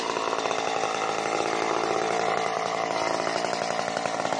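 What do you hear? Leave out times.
Stihl two-stroke chainsaw cutting sengon wood.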